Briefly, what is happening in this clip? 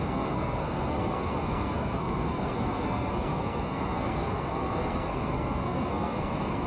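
Fast water rushing steadily down a rock-lined channel in a constant, even wash of noise.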